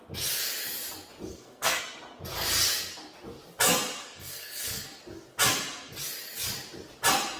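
Fairbanks Morse type N single-cylinder stationary engine running slowly on propane. It fires with a sharp exhaust bang about every two seconds, with quieter puffs between and hissing after each.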